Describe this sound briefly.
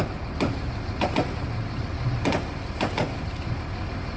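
Aerial fireworks bursting.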